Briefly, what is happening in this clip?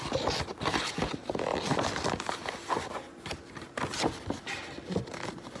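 A sheet of paper being handled and folded by hand, with irregular rustling and sharp crinkles as it is creased.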